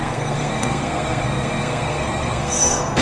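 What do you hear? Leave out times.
Steady machine hum with several held tones from an idling Okuma & Howa Millac 511V CNC vertical machining center.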